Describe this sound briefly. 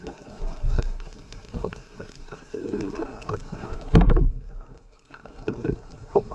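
Underwater sound of water moving around a camera on a speargun near the surface.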